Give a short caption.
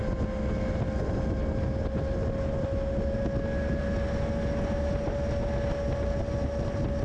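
A freight train in motion.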